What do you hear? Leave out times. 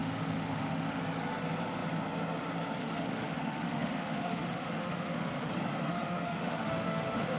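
John Deere compact tractor running steadily under load, driving a Vogel-Noot MasterCut TK 180 flail mulcher through tall grass.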